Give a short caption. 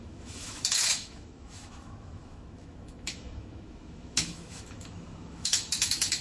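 A folding umbrella stroller being handled.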